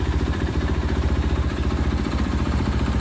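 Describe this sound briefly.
KTM 500 EXC single-cylinder four-stroke engine idling steadily.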